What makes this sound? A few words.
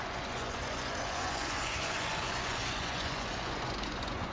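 model train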